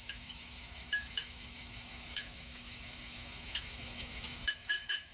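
A small spoon clinking against a small glass bowl as an oil-and-vinegar dressing is beaten to dissolve the salt. The clinks are scattered, with a quick run of several near the end.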